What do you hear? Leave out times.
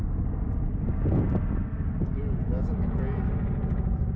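Wind rumbling on the microphone, with faint voices underneath.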